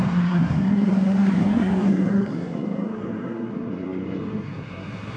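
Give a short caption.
A string of cars, Ford Mustangs among them, driving past one after another. Their engines rev up and fall back as each pulls away, about seven loud pass-bys in all.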